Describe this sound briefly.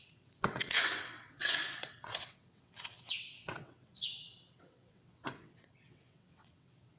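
A spoon scooping and scraping through loose, moist soil.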